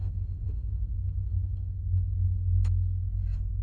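A steady low rumble, with a few faint clicks and a brief scrape or rustle about three and a half seconds in.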